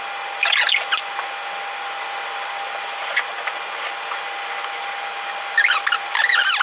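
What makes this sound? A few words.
marker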